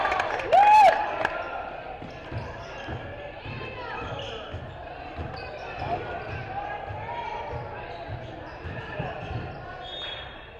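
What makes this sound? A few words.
basketball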